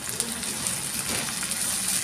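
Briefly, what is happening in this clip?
Diced onion and tomato sizzling in hot oil in a nonstick frying pan, stirred now and then with a silicone spatula.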